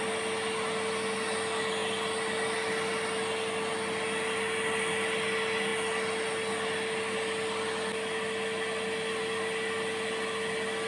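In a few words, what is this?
vacuum cleaner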